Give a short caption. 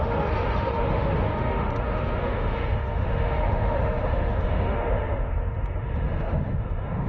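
Airbus A330-900neo's twin Rolls-Royce Trent 7000 turbofans at takeoff power: a steady, loud jet roar with a whining fan tone.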